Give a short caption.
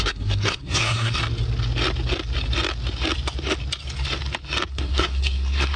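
Crushed ice crunching.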